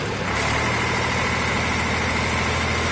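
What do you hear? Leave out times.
Eicher 485 tractor's three-cylinder Ricardo diesel engine running steadily at idle.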